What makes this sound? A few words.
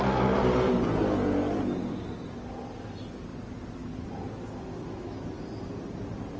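vehicle engine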